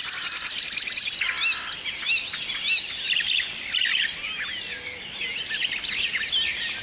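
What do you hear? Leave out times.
Several songbirds singing at once: overlapping chirps, whistles and short phrases.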